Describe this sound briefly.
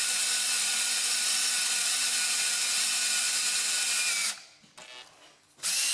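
Electric drill running steadily with an even whine as it bores a small pilot hole into the metal bearing retaining collar on a Ferguson TE20 rear axle shaft.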